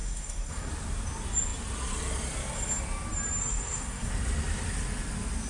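Steady low engine and road rumble heard inside a taxi's cabin as it moves slowly through city traffic.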